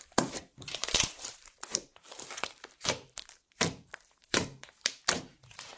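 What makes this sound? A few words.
slime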